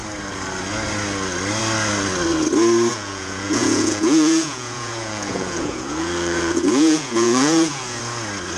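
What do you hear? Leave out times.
KTM two-stroke dirt bike engine revving up and down again and again under hard acceleration on a trail. The sound drops off sharply many times as the throttle is shut or a gear is changed. The clutch engages badly, which the rider puts down to a clutch basket notched by the plates.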